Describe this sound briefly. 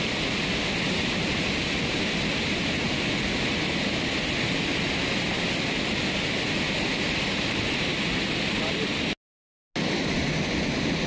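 Steady rushing of a cold lahar, a fast volcanic mudflow of water, sand and debris, pouring down the river channel.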